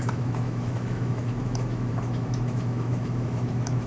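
A steady low electrical hum with faint, light clicks scattered through it, a few per second at most.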